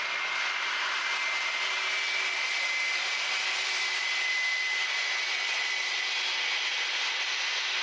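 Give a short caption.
Airbus A320's twin jet engines running at taxi power as the airliner rolls along the taxiway.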